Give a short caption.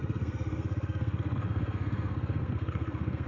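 Motorcycle engine running at a steady speed while being ridden, heard from the saddle.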